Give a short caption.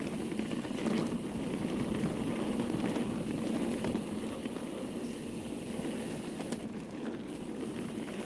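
Mountain bike riding down a dirt trail: steady rumble of tyres on dirt and loose rock, with frequent small clicks and rattles from the bike over bumps.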